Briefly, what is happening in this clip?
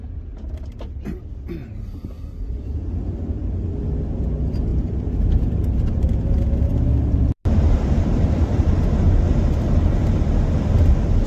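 Van's engine and road noise as it pulls away and picks up speed.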